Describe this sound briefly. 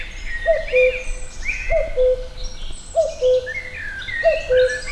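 Woodland bird chorus: many songbirds singing and chirping over one another.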